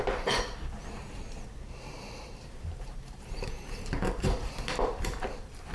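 Knife cutting through raw chicken wing joints on a plastic cutting board: scattered faint clicks and taps of the blade, a couple near the start and a cluster in the second half.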